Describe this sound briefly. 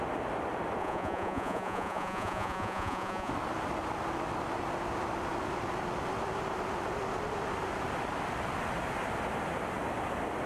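Steady rush of airflow buffeting an externally mounted camera's microphone on an Aviat Husky light aircraft in level cruise, with the aircraft's engine and propeller running underneath.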